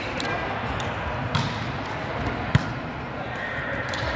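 Volleyball thuds: two sharp hits a little over a second apart, the second the louder, over a steady background of voices.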